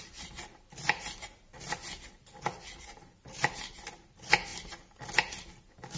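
Kitchen knife chopping red bell pepper on a wooden cutting board: regular, unhurried taps of the blade striking the board, a little more than one a second.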